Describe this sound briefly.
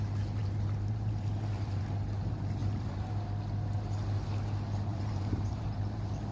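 Engines of express passenger boats running past at speed: a steady low drone with the rush of water.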